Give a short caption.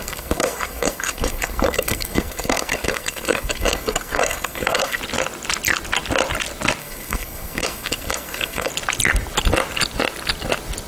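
Close-miked chewing of raw whole abalone sashimi: a dense run of quick, crisp clicks and crunches as the firm, chewy flesh is worked between the teeth.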